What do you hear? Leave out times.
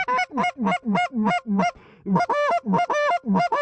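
Canada geese honking.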